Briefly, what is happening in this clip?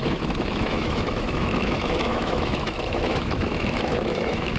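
Mountain bike rolling fast over a rough dirt trail, heard through the action camera's microphone: steady wind rush and the rattle of the bike over bumps.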